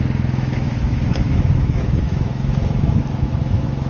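A small engine idling steadily in a low, even hum, with a few faint clicks over it.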